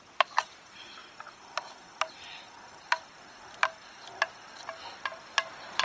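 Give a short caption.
Wooden spoon scraping and knocking against an aluminium mess tin lid and rim as mushrooms are pushed off into the pot: a run of irregular sharp clicks with a few short scrapes in between.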